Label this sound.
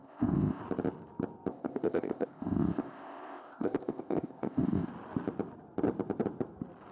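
fireworks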